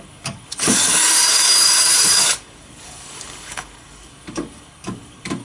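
Cordless drill-driver running in one steady burst of about a second and a half, then stopping. A few light clicks and knocks of handling come before and after it.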